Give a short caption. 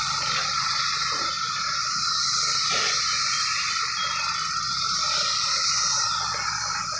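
Chorus of 17-year periodical cicadas: a steady drone held on one pitch.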